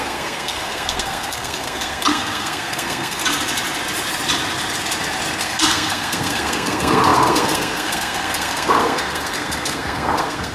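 Compact metal-strip slitting machine running steadily, with several sharp knocks and clicks, the loudest about six seconds in.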